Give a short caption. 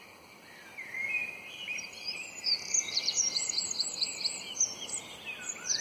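Dawn chorus of songbirds: several birds singing, with repeated phrases of fast, high, stuttering notes and lower warbled and sliding phrases. A faint steady background noise lies underneath.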